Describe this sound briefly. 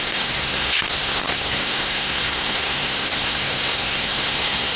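Steady hiss of water running through the flooded grow bed.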